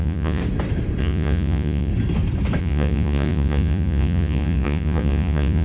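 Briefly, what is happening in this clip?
Freight train cars rolling past, with a steady low rumble and the irregular clicking of wheels over rail joints.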